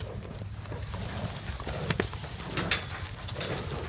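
Calves' hooves stepping and shuffling through dry grass and leaves, with a few sharp, irregular knocks.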